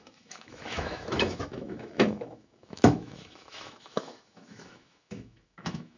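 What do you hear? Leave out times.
A run of knocks, clunks and rattles from handling the cab fittings of a UAZ 452 van as the seat and engine cover over the engine are lifted.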